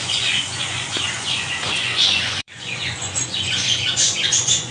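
Small birds chirping in short scattered calls over the faint hiss of onions and green chillies frying in oil in a steel karahi. The sound drops out for an instant about two seconds in.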